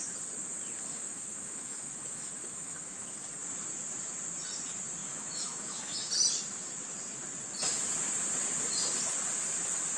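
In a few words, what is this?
insects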